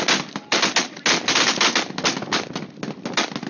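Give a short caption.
Gunfire from many weapons firing at once along a range's firing line.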